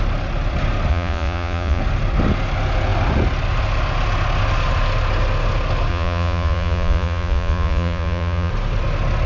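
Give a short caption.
Massey Ferguson 3060's 4.1-litre four-cylinder diesel engine running steadily under load while it pulls a four-furrow plough through the soil.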